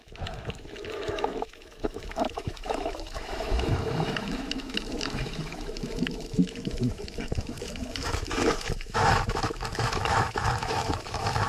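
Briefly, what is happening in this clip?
Muffled water sloshing and gurgling, heard through a GoPro's microphone underwater. It comes in uneven surges.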